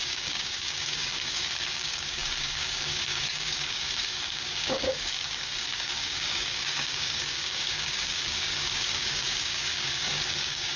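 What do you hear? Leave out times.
Mixed vegetables (cauliflower, carrot, leafy greens and green beans) sizzling steadily in a nonstick frying pan, a constant high hiss. A few light knocks of a wooden spatula against the pan come now and then.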